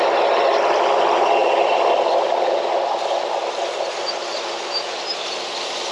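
Toyota LandCruiser 79 Series four-wheel drive driving through shallow floodwater on a dirt track: a steady drone of engine and tyres with water washing around the wheels, easing off about two and a half seconds in.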